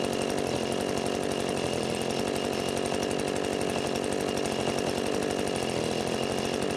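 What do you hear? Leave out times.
Echo PB-2520 two-stroke leaf blower engine being pull-started: a series of short strokes of the recoil starter cord.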